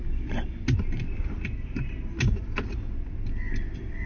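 Several sharp clicks and taps of metal tweezers against the small blade fuses and the plastic fuse box under a car's dashboard, as a fuse is worked loose. The loudest click comes about two and a half seconds in.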